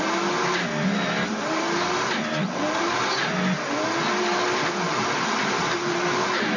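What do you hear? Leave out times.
High-performance blenders running at full speed on frozen banana chunks, a heavy load for the motor.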